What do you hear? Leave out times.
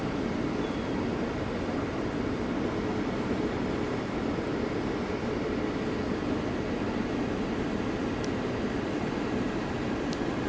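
A steady, even rushing noise on a large ship's upper deck.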